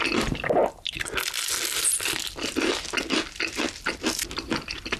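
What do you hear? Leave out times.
Close-miked eating sounds of a person biting and chewing sauced chicken, a dense run of crunchy crackles and chewing with a few brief pauses.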